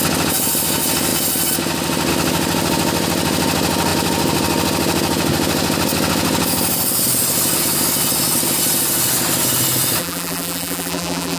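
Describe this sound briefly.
Engine-driven circular saw bench ripping small mahogany logs into boards and battens. The engine runs steadily, and the blade's hiss rises each time it bites into the wood.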